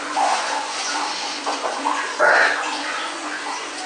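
A weightlifter's short, forceful exhale through the mouth, once about two and a half seconds in, as he presses a barbell off his chest on a floor press. Between breaths only a faint low hum.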